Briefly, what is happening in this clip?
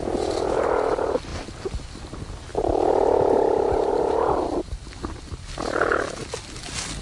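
Platypuses in their nesting burrow while the young suckle from their mother: four noisy, hoarse bursts of sound.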